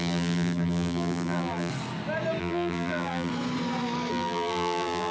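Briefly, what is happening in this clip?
Several autocross touring cars' engines revving up and down on a dirt track, the notes of more than one car rising and falling over one another.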